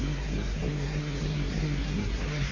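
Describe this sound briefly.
Steady electrical mains hum with a buzz and an even hiss, unchanging throughout; no stork or chick calls stand out.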